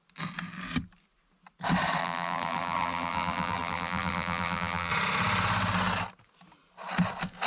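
Ryobi oscillating multi-tool cutting through a pumpkin's rind with a steady buzz. It runs for about four seconds, stops, and starts again near the end.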